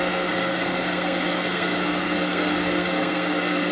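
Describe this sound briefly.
Steady hiss with a faint electrical hum and buzz, unchanging throughout: the background noise of a VHS tape playing over a silent stretch of its soundtrack.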